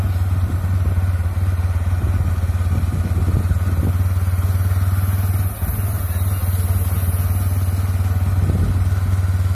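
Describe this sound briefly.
Motorcycle engine running steadily while riding, a constant low hum, with wind rushing over the microphone.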